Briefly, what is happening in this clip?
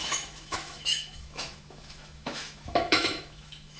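Steel lifting chain from a hoist clinking and rattling in several separate bursts as it is handled and lowered onto a wooden cant to be hooked up for lifting.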